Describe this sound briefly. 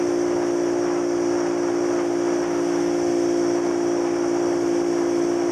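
Small motorcycle engine running at a steady cruising speed, heard from the rider's position. It is an even drone that holds one pitch throughout, over a steady hiss.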